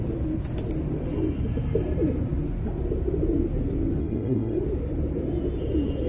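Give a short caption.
A flock of Satin fancy pigeons cooing, with many low coos overlapping one another throughout.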